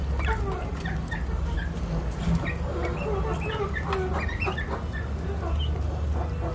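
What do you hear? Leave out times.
A flock of young chickens cheeping and clucking as they peck at feed, with scattered sharp taps.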